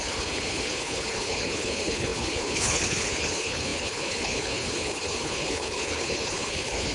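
Class 444 electric multiple unit approaching the level crossing: a steady rumble, with a higher hiss joining about two and a half seconds in.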